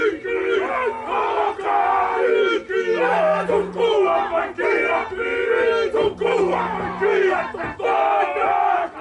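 Group of Māori men performing a haka, chanting and shouting loudly together. A low held note sounds several times beneath the voices.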